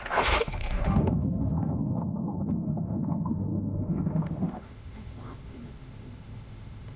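A splash as a person jumps into a swimming pool, followed by a muffled, rumbling swirl of bubbles heard underwater. About four and a half seconds in it gives way to the quieter, steady hum of a car's cabin on the road.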